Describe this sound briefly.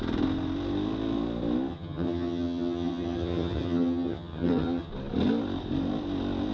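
Dirt bike engine running on a trail ride, its pitch rising and falling with the throttle and frequent short loud surges throughout.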